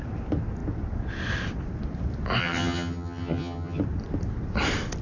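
A man breathing heavily, with three audible exhales like sighs, while his hands unhook a fish. Small clicks and knocks of the hook and lure being handled come through over a steady low rumble.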